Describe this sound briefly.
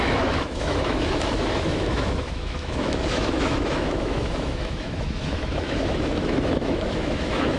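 Wind rushing over a GoPro's microphone as a snowboard slides and carves down packed snow at speed. The board's edge scrapes and hisses, swelling and fading with the turns, over a steady low wind rumble.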